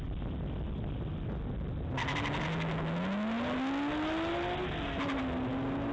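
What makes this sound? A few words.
race car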